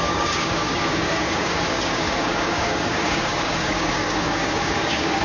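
Automatic food-washing machine running: a steady rush of churning, splashing water in its tank, driven by the machine's pump.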